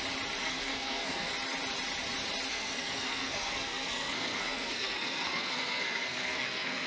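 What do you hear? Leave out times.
Vertical band sawmill cutting lengthwise through a large teak log: the blade runs through the wood with a steady, even whine over a hiss of sawing.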